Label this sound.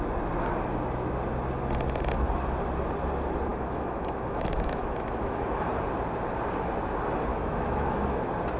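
car interior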